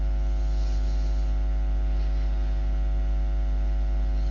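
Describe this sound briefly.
Steady electrical mains hum: a low drone with a buzz of many fixed tones above it, unchanging throughout, with faint brief hisses now and then.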